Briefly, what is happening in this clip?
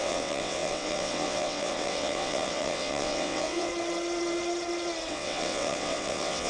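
Radio-controlled model racing boat's motor whining steadily, heard close up from on board the hull, with water rushing along the hull.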